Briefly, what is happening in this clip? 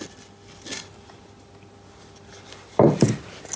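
Wood and a bar clamp being handled, with a run of clicks and knocks.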